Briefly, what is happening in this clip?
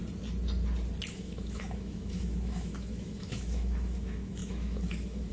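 Close-miked eating: wet chewing and mouth sounds with many short clicks and squishes as curry-soaked rice is mixed by hand and chewed. A steady low hum runs underneath.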